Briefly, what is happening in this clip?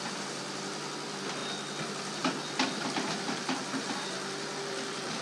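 Hydraulic excavator's diesel engine running steadily as its bucket levels and presses down a heaped load of soil in a dump truck bed, with a few light knocks.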